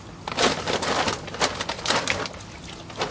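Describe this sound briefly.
Water splashing in a plastic tub as bass are handled by hand, a run of short, irregular splashes.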